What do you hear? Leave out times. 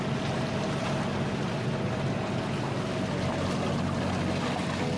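Sailboat's inboard engine running steadily under way: a constant low drone, with wind and water noise over it.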